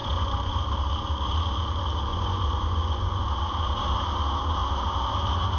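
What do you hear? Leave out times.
Go-kart engine running at racing speed, heard from a camera mounted on the kart, with heavy wind rumble on the microphone.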